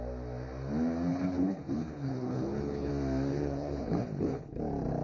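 Dirt bike engine revving hard and unevenly up a slick muddy climb, the revs rising and falling as the rear tyre spins for grip, with brief drops about one and a half seconds in and again about three and a half seconds in.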